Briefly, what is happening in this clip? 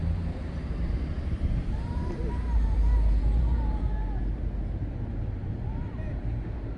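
Street traffic.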